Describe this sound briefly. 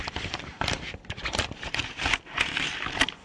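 Handling noise from a camera being moved about.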